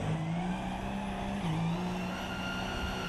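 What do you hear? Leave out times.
Two mega trucks, a lifted Ford and a lifted Dodge, running at full throttle against each other in a truck tug of war, with tires spinning on the pavement.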